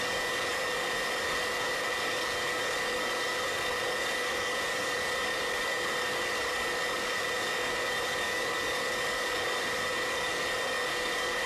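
Search-and-rescue helicopter's turbine engine and rotor running steadily, heard loud from inside the cabin: an even rushing noise with a steady high whine on top.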